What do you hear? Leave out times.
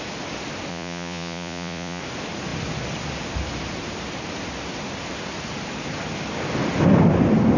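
Steady rain falling on a street.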